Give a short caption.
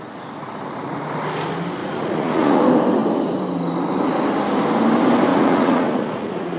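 Diesel engine of a semi tractor pulling a municipal solid-waste trailer, passing close by on the street.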